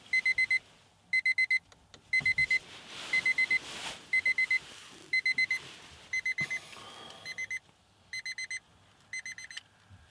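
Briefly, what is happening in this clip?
Small alarm clock going off.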